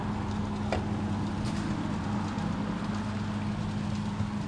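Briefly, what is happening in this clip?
G-scale model train running on garden track: a steady low hum with scattered light clicks from the wheels on the rails.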